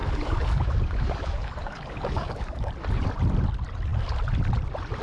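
Kayak on the water: water splashing and trickling around the boat, over a heavy low rumble of wind buffeting the microphone that swells and eases.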